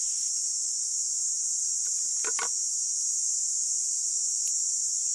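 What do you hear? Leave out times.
Steady high-pitched insect drone, with birds chirping on and off over it.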